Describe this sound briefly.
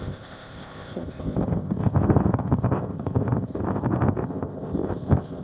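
Farm tractor's engine running steadily under load as it pulls a rear rotary tiller through dry soil.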